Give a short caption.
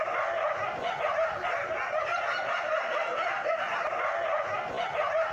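A pack of street dogs in a standoff, barking and growling at one another in a dense, continuous din with no pauses.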